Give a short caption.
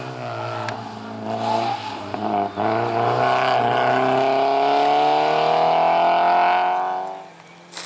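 Small hatchback race car's engine revving hard and falling back again and again as it accelerates and brakes between slalom cone gates, with tyres squealing in the tight turns.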